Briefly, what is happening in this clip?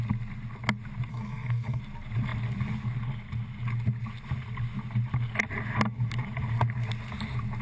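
Small sailing catamaran under way: a steady low rumble of wind and water rushing past the hull, broken by frequent irregular splashes and slaps of water against the boat.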